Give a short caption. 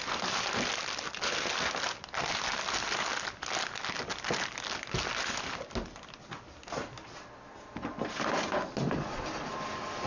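Kitchen handling sounds of bread dough being worked: knocks and scrapes against a metal tray and bowl.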